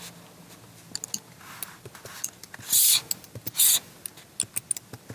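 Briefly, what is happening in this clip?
Hands rummaging through packing material inside a cardboard shipping box: scattered light clicks and taps.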